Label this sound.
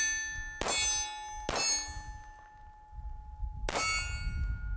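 gunshot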